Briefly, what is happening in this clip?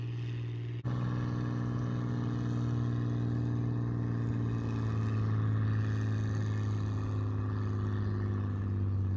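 Farmall 560 tractor engine working hard while pulling a weight-transfer sled.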